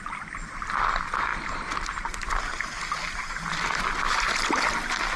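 Small creek running over stones, a steady even rush, with a few small clicks scattered through.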